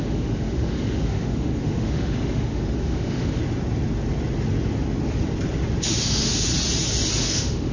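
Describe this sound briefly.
Tuba TH101AG paint spray gun hissing in separate bursts as its trigger is pulled to lay down base coat.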